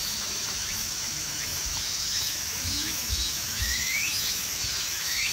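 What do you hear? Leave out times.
Cicadas singing in the summer trees, including minmin cicadas and tsukutsukuboshi.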